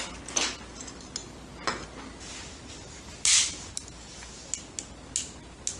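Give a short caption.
Brittle objects cracking and snapping as they are squeezed in the jaws of a 3D-printed plastic screw clamp. The sound is irregular sharp cracks and crackles with short pauses between them.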